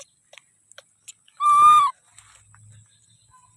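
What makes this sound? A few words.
rooster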